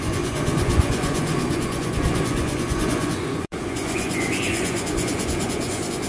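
Grey coloured pencil shading on drawing paper: a faint, steady scratching as the lead is rubbed back and forth. The sound drops out for an instant about halfway through.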